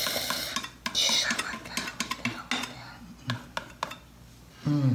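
Steel palette knife scraping across a stretched canvas as it spreads and chops thick acrylic paint: scratchy scraping in the first second or so, then a few sharp taps of the blade. A short voiced murmur comes near the end.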